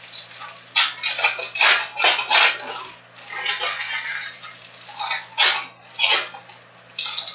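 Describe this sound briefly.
Sealed foil trading-card packs crinkling and clattering as they are handled, shuffled and stacked on a table, in irregular bursts with short pauses between them.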